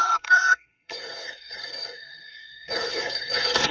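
Three quick push-button phone keypad beeps, each a pair of steady tones, as a number is finished being dialled. Then a telephone bell rings: two short bursts, then a longer, louder one.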